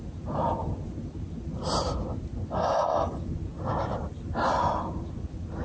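A man breathing hard through his mouth from the strain of holding a plank, one short breath about every second.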